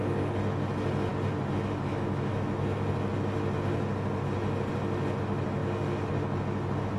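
Whirlpool FSCR90425 front-loading washing machine spinning an unbalanced load, with a steady motor hum and constant noise from the turning drum.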